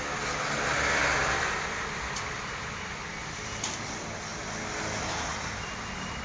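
Truck engine running steadily with a low rumble. A louder rushing swell rises and fades about a second in, and two short sharp clacks come about two and a half and three and a half seconds in.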